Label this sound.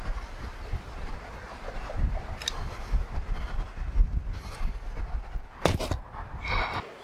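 wind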